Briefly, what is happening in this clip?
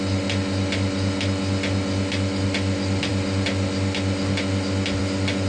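Portable bucket milking machine running during milking.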